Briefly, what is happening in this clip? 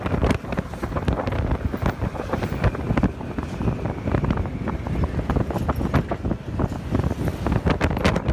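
Wind buffeting the microphone of a motorcycle moving at about 50 km/h, a loud, gusty rumble with constant rapid thumps. The bike's running noise blends in underneath.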